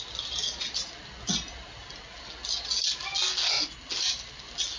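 Foil wrapper of a 2017 Topps baseball card pack crinkling and tearing as it is opened by hand, in short irregular crackles.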